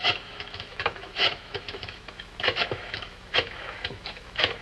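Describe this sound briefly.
Desk telephones being handled: a series of sharp, irregular clicks and knocks as receivers are lifted and worked, over a faint steady hum.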